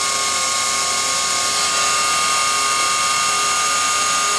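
Kitamura Mycenter 2 vertical machining center's spindle running steadily at 6,000 RPM with a high whine. Near the end its pitch rises as the spindle speeds up to 7,000 RPM.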